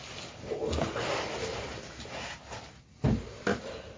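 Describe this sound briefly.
Scattered sharp clicks and knocks with rustling between them: a wrench and a plastic oil drain pan being handled under a car as the engine's oil drain plug is worked loose during an oil change.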